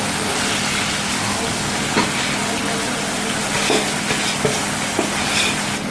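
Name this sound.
boiling water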